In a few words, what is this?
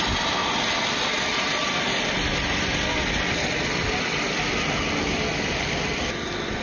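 engine hum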